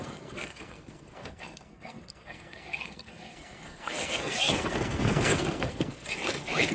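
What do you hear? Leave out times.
HoBao Hyper MT Plus II brushless electric RC monster truck driving hard over a dirt track, its motor and drivetrain whining as the tires churn and throw dirt and gravel. It comes and goes in four louder passes, with quieter stretches between.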